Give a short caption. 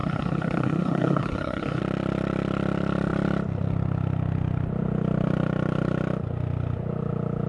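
Yamaha SR400's air-cooled single-cylinder four-stroke engine running under way through a Goods tapered-cone slip-on muffler, a loud, steady exhaust note.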